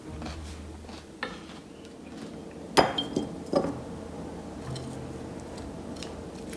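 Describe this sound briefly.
Chopsticks clinking against a glass jar as slices of Korean melon are put in.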